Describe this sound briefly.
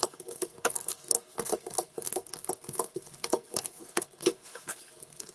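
Dense, irregular clicking and scraping from small hand-tool work on the phone, running throughout, over a faint steady hum.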